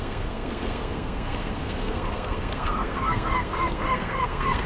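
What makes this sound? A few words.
bird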